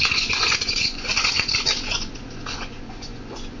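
Christmas wrapping paper crinkling and tearing in irregular crackly bursts as a present is ripped open.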